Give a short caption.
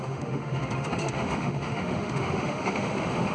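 Automatic car wash spraying water onto the car, a steady rushing hiss heard from inside the cabin.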